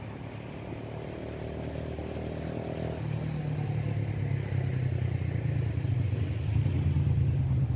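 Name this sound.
vehicle engine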